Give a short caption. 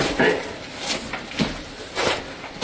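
Irregular scuffs and scrapes of hikers' shoes on sandstone and grit while scrambling, with cloth rustling and faint voices.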